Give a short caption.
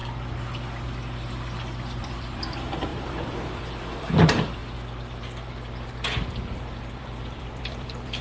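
Water sloshing and dripping as a mesh fish net is swept through an aquarium tank, with scattered splashes.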